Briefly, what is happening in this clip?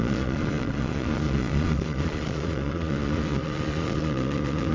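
Motorcycle engine running steadily at cruising speed, with wind noise on the microphone.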